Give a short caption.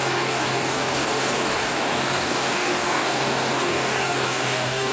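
Morbark HT1684 Predator stump shredder, powered by a Caterpillar C12 six-cylinder turbo diesel, running steadily with a low engine drone. A faint high whine slowly falls, rises and falls again over it.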